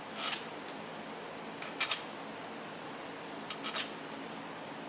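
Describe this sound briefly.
Steel valve-body bolts clinking as they are set one by one into the bolt holes of a BMW ZF5HP24 transmission valve body.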